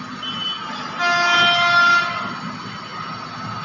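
A horn sounds once, a single steady pitch lasting a little over a second, starting just over a second in.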